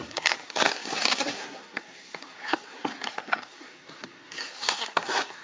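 Box cutter slicing through the shrink wrap of a trading card box, then plastic wrap crinkling and cardboard scraping as the box is opened and a foil pack pulled out: a string of scrapes, crackles and rustles, loudest at the start.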